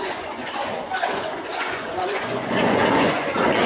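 People's voices talking and calling out in the street. A louder, rougher noise with a low hum builds up over the last second and a half.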